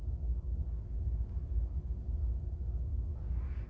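Steady low background rumble with a faint constant hum, and a soft brief hiss near the end.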